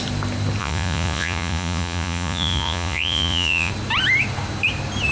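Four-day-old Shiba Inu puppies squeaking faintly: a few thin, high squeals from about two and a half seconds in, one longer and wavering, over a low steady hum.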